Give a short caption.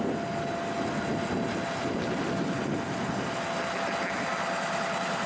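Truck engine running steadily at raised idle with the power take-off engaged to drive the bucket truck's boom hydraulics, with a steady high tone over the engine.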